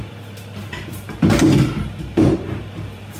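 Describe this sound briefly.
White kitchen wall cabinet knocking and bumping against the wall as it is lifted and worked onto its hanging brackets: a long run of irregular knocks and thumps.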